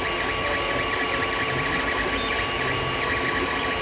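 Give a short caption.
Creality Ender 3 3D printer printing.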